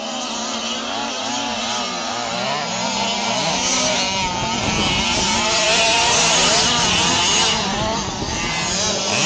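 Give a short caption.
Several 1/5-scale gas RC trucks' small two-stroke engines revving up and down together as they race on dirt, their pitches rising and falling against each other.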